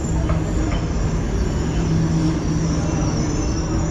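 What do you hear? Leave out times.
Kenyan SGR diesel-hauled passenger train pulling into the station alongside the platform.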